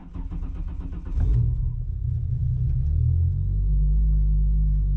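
Holden VY Commodore Calais engine being started. The starter cranks for about a second and a half, the engine catches with a brief flare in revs, then settles into a steady idle.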